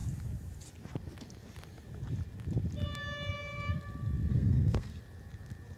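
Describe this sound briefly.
Electric passenger train running past the platform, with loud gusts of wind buffeting the microphone.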